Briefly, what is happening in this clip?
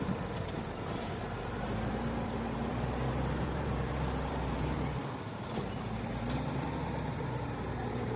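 XGMA wheel loader's diesel engine running under load, its speed rising and falling as it pushes and scoops soil.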